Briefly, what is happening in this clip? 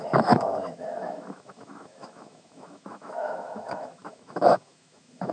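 Close fumbling and handling noise near the microphone while a throttle cable is worked on: about five sharp knocks and clicks spread through, among rubbing and heavy breathing.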